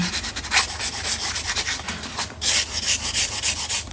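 Felt-tip Prima marker scratching in quick, repeated back-and-forth strokes across masking tape as it is coloured in.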